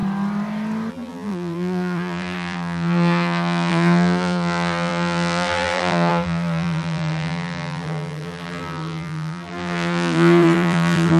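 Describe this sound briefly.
Škoda 130 RS race car's engine held at high revs through a cone slalom.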